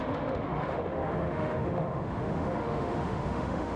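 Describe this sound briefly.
Military fast jet flying a display overhead, its jet engine noise a loud, steady rush, with wind buffeting the microphone.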